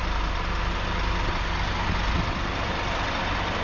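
Scania N250UD bus's diesel engine idling steadily, a constant low drone.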